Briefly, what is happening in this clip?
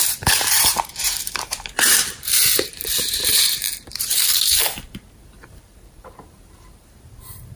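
Hands handling and opening small plastic containers and packaging.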